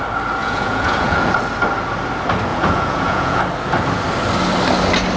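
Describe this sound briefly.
A Melbourne A-class electric tram approaching along street track: its wheels click and rattle over the rails, irregularly, several times.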